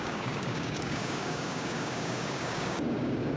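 Automatic tunnel car wash heard from inside the car's cabin: water spray and soft-cloth wash material beating on the windshield and roof in a loud, steady rush like heavy rain. Near the end the hiss drops away and a deeper rumble takes over.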